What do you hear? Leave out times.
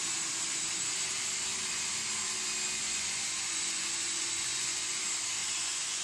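Stand-mounted wet diamond core drill running steadily as it bores through a concrete floor slab, its motor holding one even pitch.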